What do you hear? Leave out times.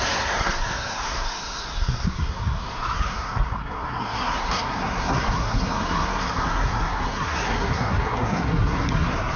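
Electric motor of an MJX Hyper Go 1/14-scale RC rally car whining, rising and falling in pitch, with its tyres running over rough asphalt, and wind rumbling on the microphone.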